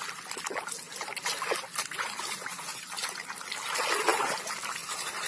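Water splashing and sloshing in a plastic tub as a hand scrubs a toy pistol under the surface, with many small irregular splashes.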